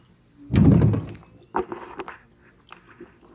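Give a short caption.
Handling noises while baiting and casting from a wooden boat.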